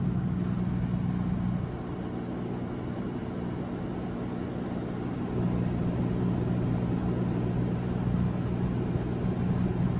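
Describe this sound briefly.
Piper Comanche 260B's six-cylinder piston engine and propeller droning steadily, heard inside the cabin in flight.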